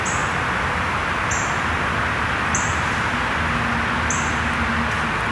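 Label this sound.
animal chirp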